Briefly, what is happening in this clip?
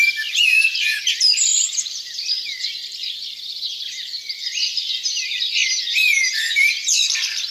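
Dawn chorus: many songbirds singing at once in a dense, overlapping mix of chirps, trills and whistled phrases.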